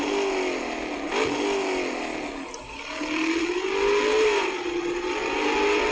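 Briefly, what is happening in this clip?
A car engine revving.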